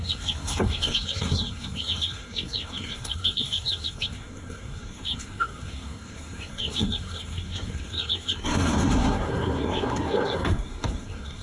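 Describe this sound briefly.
Young pullets (rescued chickens) peeping faintly in quick high-pitched series.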